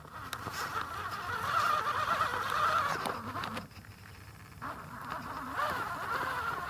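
Electric motor and drivetrain of an RC rock crawler whining in two stretches of throttle, with a short pause between, as the truck creeps over rocks.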